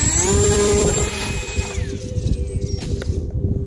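Small brushless electric motor and propeller on an RC glider spooling up with a rising whine, then running at a steady high-pitched buzz. About halfway through the upper part of the whine drops away and a lower, fainter hum carries on.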